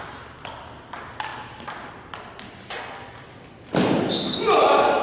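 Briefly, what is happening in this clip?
Table tennis rally.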